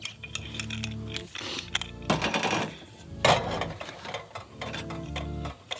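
Clinks and knocks of metal camping cookware being handled, with a small kettle set down on a portable gas stove's pot supports about three seconds in, the loudest knock.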